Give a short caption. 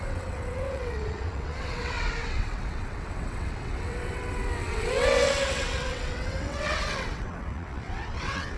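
Whine of a racing quadcopter's brushless motors (EMAX 2208) with 5-inch props, rising and falling in pitch with the throttle as it flies.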